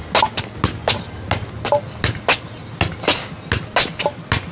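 A football being juggled on the foot: a run of sharp, short taps as the shoe strikes the ball, about three a second at uneven spacing.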